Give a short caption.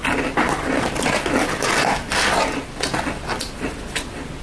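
Close-miked eating of a crunchy cookie: a run of small, irregular crunches as it is chewed.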